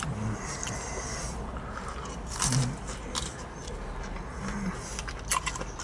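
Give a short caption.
A person biting and chewing a piece of fried whiting fish with ketchup: soft mouth sounds with scattered short smacks and clicks, and a few brief low hums.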